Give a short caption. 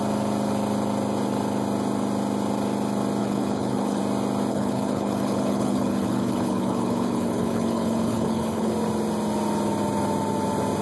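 Wellcraft 192 runabout's engine running under way, its pitch sagging slowly as the boat eases off.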